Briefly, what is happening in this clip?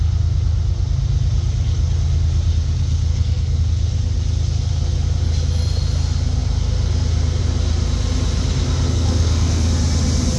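CSX diesel freight locomotive drawing near and passing.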